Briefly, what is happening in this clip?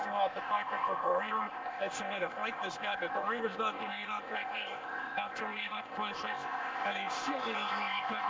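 A man speaking continuously: TV boxing commentary running over the broadcast feed.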